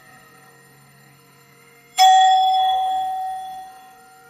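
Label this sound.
singing bowl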